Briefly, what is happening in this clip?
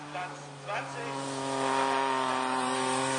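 Racing touring car's engine held at high revs under load on a hillclimb run.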